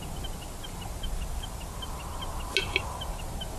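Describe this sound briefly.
Wood campfire crackling.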